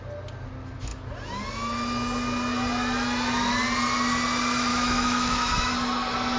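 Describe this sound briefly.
Server power supplies being switched on: a few clicks.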